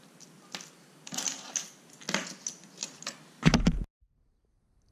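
Small hard plastic fishing lures with metal treble hooks clicking and clattering as they are handled and set down on a wooden table. A loud thump comes near the end, then the sound cuts out completely.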